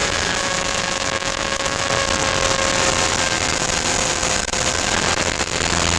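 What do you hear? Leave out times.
Electric T-Rex 500 RC helicopter's motor and rotor heard from a camera mounted on the helicopter: a loud, steady whine over a dense rushing hiss.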